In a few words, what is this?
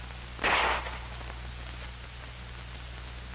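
pistol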